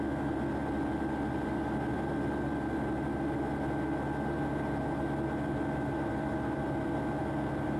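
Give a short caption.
Rolls-Royce RB211 turbofan on a Boeing 757-200 in flight, heard inside the cabin beside the engine: a steady drone with a steady high whine over it.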